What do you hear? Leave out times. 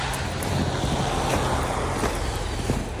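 Footsteps in wet snow, a few uneven steps, over a steady low rumble and hiss.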